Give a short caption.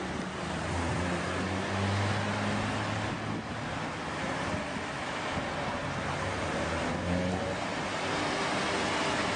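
Road traffic on a suburban street: cars passing one after another, engine hum and tyre noise.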